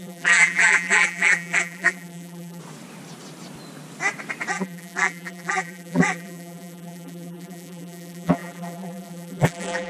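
Duck quacking in two series: about six loud quacks that fade away, then a quicker run of about seven shorter quacks. Near the end come two sharp cracks, the second one the loudest, followed by a fading echo.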